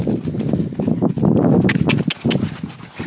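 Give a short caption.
A palomino Quarter Horse mare's hooves trotting through mud, slush and crusted snow in an uneven patter.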